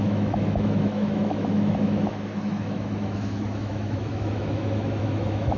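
Steady low mechanical hum at a constant pitch over a noisy background, with a few faint ticks.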